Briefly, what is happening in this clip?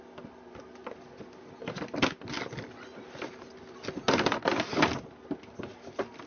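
Hands handling and opening a toy drone's retail box, cardboard with a clear plastic window and tray.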